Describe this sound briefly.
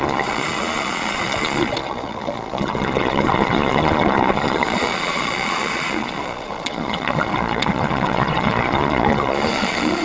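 A scuba diver breathing underwater through a regulator.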